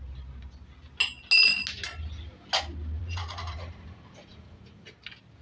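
Short drilled metal pipe being handled: a sharp metallic clink with a brief ring about one and a half seconds in, then lighter knocks and rustling handling sounds.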